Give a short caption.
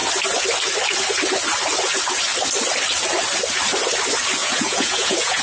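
Small waterfall falling in many thin streams over a rock ledge into a shallow pool: a steady hiss of falling, trickling water with scattered small splashes.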